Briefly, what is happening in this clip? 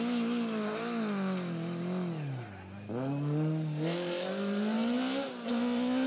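Rally car engines driven hard on a stage, revving up and down through the gears with the pitch climbing and dropping at each shift and lift. The first is a Renault Clio rally car.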